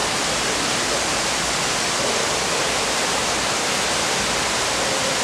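Steady, even rush of running water at the pool, with no distinct splashes standing out.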